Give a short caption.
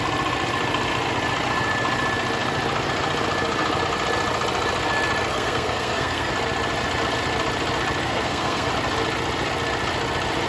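Single-cylinder Dongfeng diesel engine on an asphalt cutter idling steadily, the blade not cutting, with a thin steady high whine running over it.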